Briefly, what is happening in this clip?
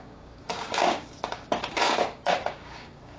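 Phones and a thin white sheet being handled on a tabletop: a string of short, irregular rustles and light knocks.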